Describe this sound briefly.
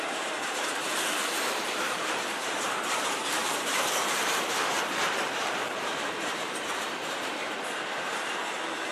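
Double-stack intermodal freight cars rolling past: steady noise of steel wheels on rail.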